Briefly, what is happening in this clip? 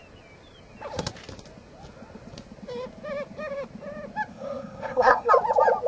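Displaying male lesser prairie-chickens calling on a lek.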